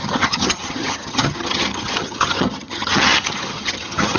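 Cardboard box flaps being pulled open and packing material inside crinkling and rustling, with a louder rustle a little past three seconds in.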